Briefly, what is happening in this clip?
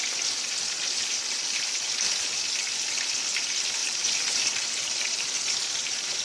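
Pork chops frying in hot oil in a pan: a steady sizzle with scattered pops.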